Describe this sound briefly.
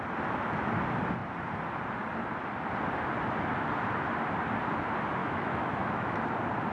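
Outdoor ambience: a steady rush of distant traffic.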